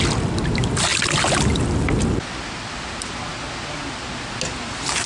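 Water splashing beside a kayak as a small bass is let go by hand, over a steady low rumble. The rumble stops abruptly about two seconds in, leaving a quieter stretch with a few faint clicks.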